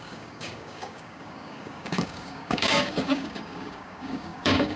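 Interior cabinet and door fittings being handled: a few short sharp clicks and knocks, the loudest about halfway through and another near the end.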